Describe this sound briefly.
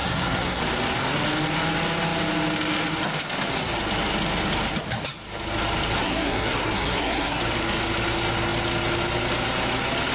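Mitsubishi Colt dump truck's diesel engine held at raised revs to drive the hydraulic hoist tipping the rock-loaded bed, its note rising and falling.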